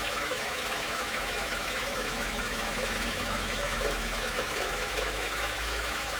Water resonating in the pond's outlet pipe, Údolní, Praha, Czechia - Water resonance in the pond's outlet pipe
The stream runs out of this pond into an underground pipe that takes it beneath the town to the river Vltava. The water flow resonates in the pipe giving this pitched metallic quality. Individual car can be heard passing by on the road nearby.